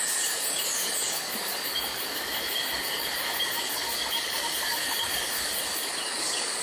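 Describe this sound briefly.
A steady chorus of chirping insects.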